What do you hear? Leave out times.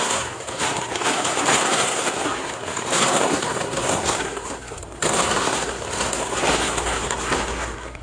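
Masses of plastic ping pong balls clicking and rattling against each other as puppies wade through them, in a dense crackle that swells and fades irregularly.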